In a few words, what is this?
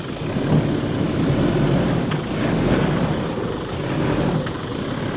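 truck engine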